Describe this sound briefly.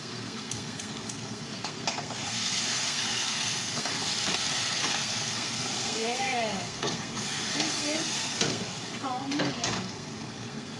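Chow mein noodles frying in a stainless steel pan over a gas burner: a steady sizzle.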